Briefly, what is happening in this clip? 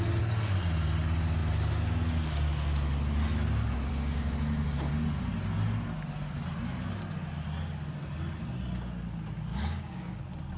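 Off-road 4x4 winch truck engine revving up and down unevenly as it works.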